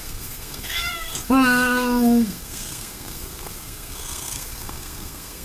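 Domestic cat purring close to the microphone as a low, steady rumble. About half a second in comes a short, falling meow, followed at once by a held, lower-pitched hum lasting about a second.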